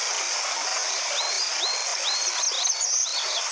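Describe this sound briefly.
A small stream cascading over rocks with a steady rush of water, and birds chirping over it.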